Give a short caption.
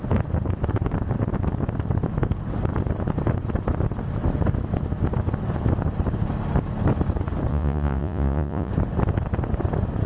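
Polaris RZR side-by-side running steadily as it drives off-road, its engine noise heavy and low, with wind buffeting the microphone.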